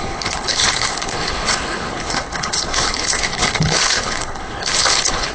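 Foil wrapper of a trading-card pack crinkling as it is torn open by hand, with two louder crackles about four and five seconds in.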